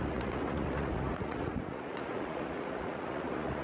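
Wind on the microphone, a steady rumbling noise, over the hum of city street traffic.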